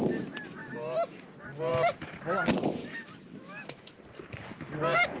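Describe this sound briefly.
Canada geese honking over and over, many overlapping calls, with several loud, sharp honks standing out above the rest.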